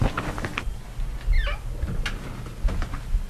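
Footsteps and shuffling movement across a room, with scattered light clicks and knocks and one brief high squeak about one and a half seconds in.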